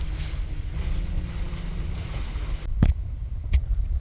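A boat under way at sea: a steady low rumble with wind buffeting the microphone and the hiss of water. About three seconds in the hiss drops away abruptly and a single sharp knock follows.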